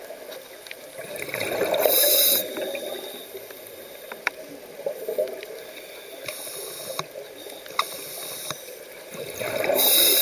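Scuba diver breathing through a regulator, heard underwater: two long bubbling exhalations, about one and a half seconds in and again near the end, with a shorter hiss between them.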